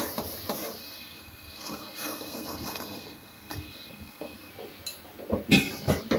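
Rice flour poured from a steel plate into hot water in a metal wok: faint soft rustling and fizzing. Near the end, a metal ladle starts stirring in the wok with a quick run of knocks and scrapes.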